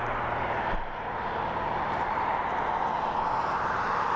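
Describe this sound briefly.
Steady highway traffic: a continuous rush of tyre and engine noise from passing cars and trucks, swelling and easing as vehicles go by.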